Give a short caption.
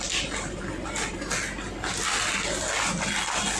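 Plastic courier mailer bag crinkling and rustling as it is pulled and torn open by hand.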